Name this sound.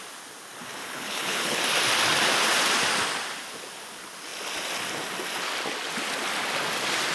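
sea waves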